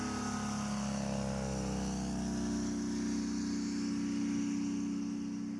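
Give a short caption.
Engine and propeller of a Harvard-replica ultralight aircraft at full power on its takeoff run.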